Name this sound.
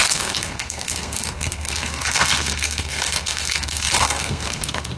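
foil wrapper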